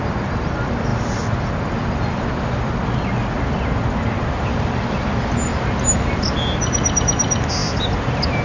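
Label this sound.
ambience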